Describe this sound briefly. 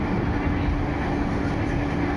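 Takasaki Line train running at speed, heard from inside the carriage: a steady rumble of wheels on the rails and rushing air.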